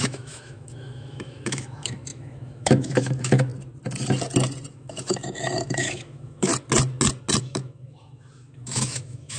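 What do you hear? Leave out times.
Stainless steel glass scraping through thick, flaky freezer frost in runs of quick, rasping strokes with short pauses between them, over a steady low hum.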